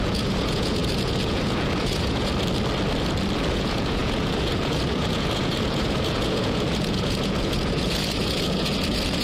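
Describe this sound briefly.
Loud, steady rush of wind buffeting the microphone of a camera on a road bike descending at speed, mixed with tyre noise on the asphalt.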